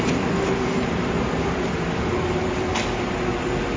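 Steady low background hum with a couple of faint clicks, one at the start and one about three seconds in.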